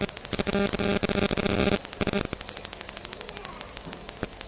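Dense crackling clicks over a steady buzzing hum for about two seconds, cutting off abruptly, then sparse faint ticks like static.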